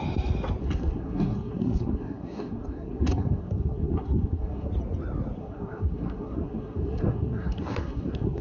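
Low rumble of wind on the microphone with scattered knocks from handling gear on a kayak, and a faint bird calling a few times near the middle.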